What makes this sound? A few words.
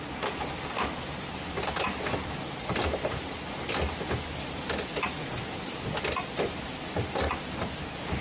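hand tools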